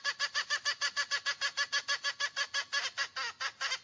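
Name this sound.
hen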